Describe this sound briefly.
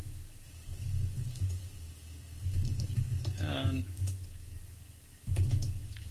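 Computer keyboard keys clicking in short, irregular runs as terminal commands are typed.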